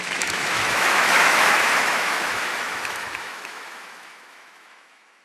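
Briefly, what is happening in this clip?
Audience applauding.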